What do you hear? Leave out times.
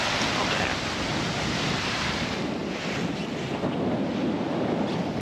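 Wind buffeting the microphone over the rush of waves and spray along a sailing yacht's hull as it sails through rough sea.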